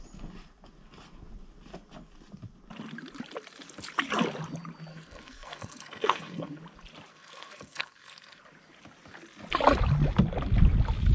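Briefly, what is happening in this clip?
Canoe paddle strokes.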